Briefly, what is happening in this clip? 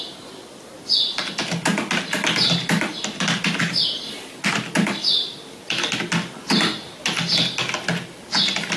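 Fast typing on a Logitech K235 membrane keyboard.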